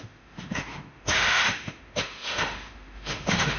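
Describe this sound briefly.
Pneumatic cylinders of an automatic HDMI cable cutting, stripping and soldering machine actuating.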